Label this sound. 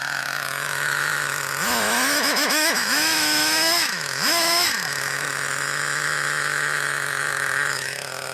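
RC car engine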